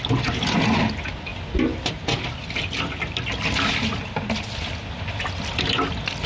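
Water splashing and dripping in a metal basin as hands rinse and peel a chicken gizzard, in small irregular splashes and clicks.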